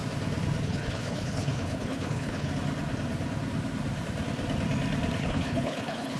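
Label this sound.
engine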